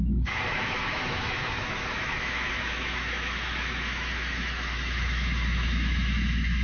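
Loud, steady rush of compressed air on a borewell drilling rig, starting abruptly about half a second in and dying away near the end. The rig's engine rumbles low underneath.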